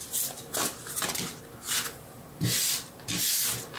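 Tarot cards being shuffled and handled by hand: a string of short papery swishes, the loudest near the end.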